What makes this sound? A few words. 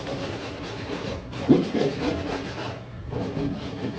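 pencil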